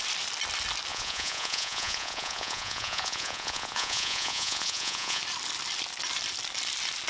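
Eggs sizzling in hot oil in a flat metal pan over a wood fire, with a spoon scraping and turning them and many small crackling pops.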